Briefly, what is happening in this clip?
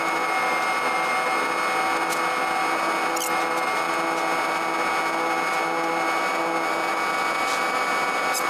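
Steady hiss with a thin, high electrical whine and fainter hum tones beneath it, broken by a few brief clicks.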